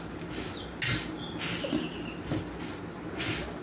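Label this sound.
grain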